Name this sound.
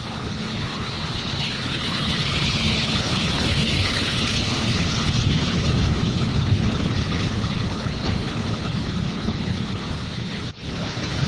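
excavator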